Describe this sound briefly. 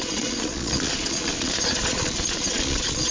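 Mountain bike rolling over a dirt trail.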